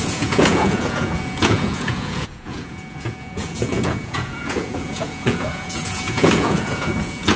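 Automatic cup-mask production line running: the stations cycling with repeated clacks and thumps over a steady machine hum, and a short, loud burst a little under 2.5 s in.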